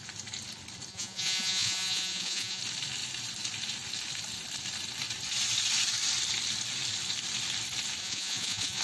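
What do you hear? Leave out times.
Marinated chicken skewers sizzling in hot oil on a ridged grill pan.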